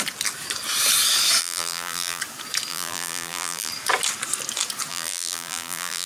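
Biting and chewing of crisp raw vegetables: a string of sharp crunchy clicks, with a longer crunch about half a second in.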